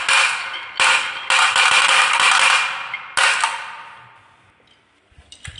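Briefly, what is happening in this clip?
Balls rolling and clattering down a wavy wooden marble-run track and dropping into a plastic toy dump truck's bed.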